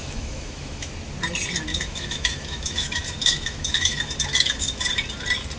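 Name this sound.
spoon and glass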